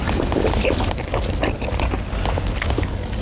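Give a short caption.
People eating fish cake skewers and hot broth: chewing, biting and slurping, with scattered small clicks of skewers, bowls and spoons, over a low steady rumble.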